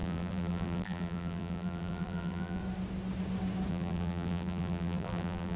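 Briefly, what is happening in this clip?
A steady low hum.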